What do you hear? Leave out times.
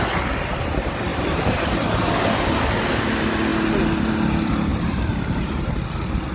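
Road traffic noise.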